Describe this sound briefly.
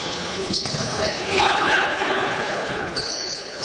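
Futsal ball kicked and bouncing on a wooden gym floor, with players shouting and calling to each other, all echoing in a large sports hall.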